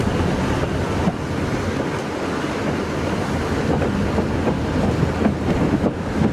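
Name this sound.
train whistle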